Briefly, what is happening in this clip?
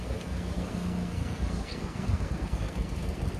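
Wind rumbling on the microphone of a moving camera, with a steady low hum of passing road traffic underneath.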